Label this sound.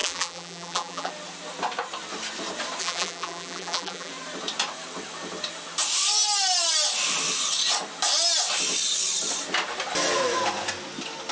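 hand tools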